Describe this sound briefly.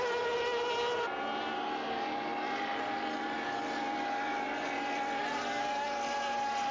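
Racing outboard engines on hydroplanes running flat out at steady high revs.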